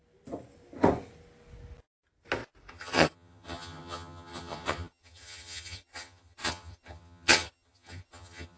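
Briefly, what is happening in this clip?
A quick run of separate clicks, knocks and crinkles: snack packets, plastic and foil tubs and cardboard sleeves being handled and set into clear plastic organiser bins, with short rustles between.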